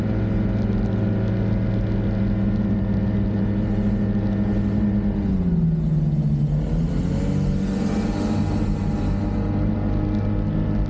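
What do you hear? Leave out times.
Snowmobile engine running steadily as it travels along a trail.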